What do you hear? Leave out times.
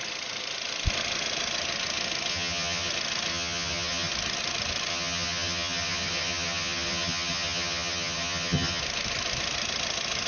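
A 2016 Kia Rio's 1.4-litre four-cylinder petrol engine idling steadily, heard up close in the open engine bay.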